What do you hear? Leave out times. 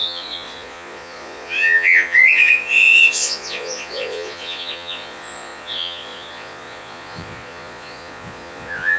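Wild birds singing.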